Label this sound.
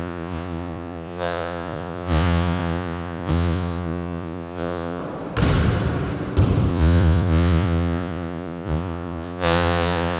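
basketball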